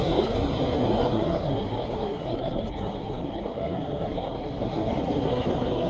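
Ocean surf washing over a rock ledge: a steady rush of churning whitewater, with wind on the microphone.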